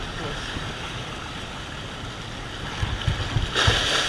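Sea waves washing against jetty rocks, with a wave splashing up louder near the end, and wind gusting on the microphone.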